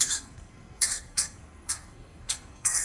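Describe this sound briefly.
Hamster squeaking: many short, sharp, high-pitched squeaks in quick, irregular runs.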